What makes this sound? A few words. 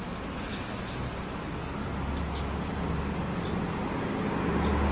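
traffic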